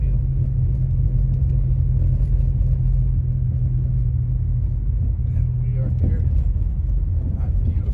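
Steady low rumble of a car's engine and tyres heard from inside the cabin while driving on a snowy road. The low hum in the drone changes and drops away about six seconds in.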